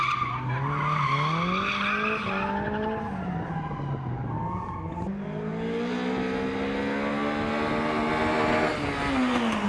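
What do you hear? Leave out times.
Car engine revving hard up and down through a gymkhana run.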